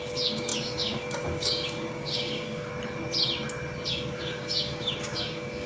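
A small bird chirping over and over, short high notes that fall in pitch, about twice a second, over a faint steady hum.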